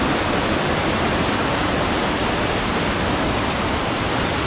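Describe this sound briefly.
Steady roar of a tall waterfall, running heavy with rainy-season water.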